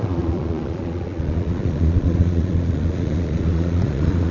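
Surf breaking and washing up the sand, a steady rushing with a heavy low rumble of wind buffeting the microphone.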